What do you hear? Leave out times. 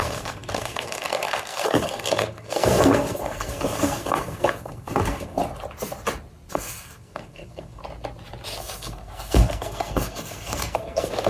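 Cardboard cornstarch box and its paper lining being torn and crinkled open around a baked cornstarch brick, in irregular rustling spells with a few sharp knocks.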